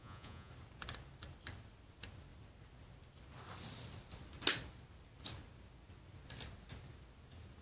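LEGO plastic pieces being handled and pressed together: scattered faint clicks and taps, with one sharper click about halfway through, just after a brief rustle.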